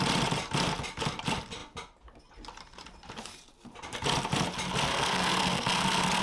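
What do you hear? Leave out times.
Industrial sewing machine stitching a knee pad's fabric cover.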